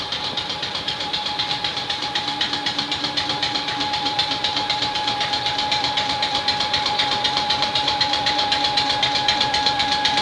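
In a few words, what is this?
air compressor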